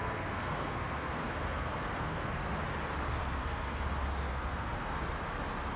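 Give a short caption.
City road traffic, a steady rushing hiss of passing vehicles.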